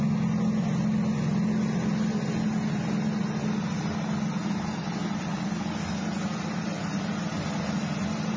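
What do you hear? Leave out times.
Peanut-shelling machine running steadily, driven by its small engine, with an even drone that does not change.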